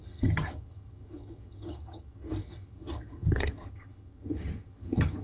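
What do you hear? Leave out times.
Clicks, rustles and sharp knocks from a handheld phone being handled and moved.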